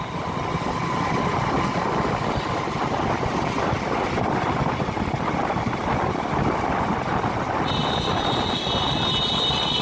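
Motorcycle running along a city street, with engine, tyre and wind noise mixed with surrounding traffic. A high steady tone joins about seven and a half seconds in.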